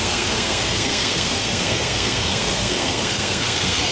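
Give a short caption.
Steady rushing hiss of coolant water spraying and splashing over the tube at a tube mill's induction welding coil, with the mill running underneath.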